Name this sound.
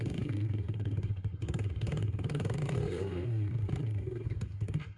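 dirt bike engine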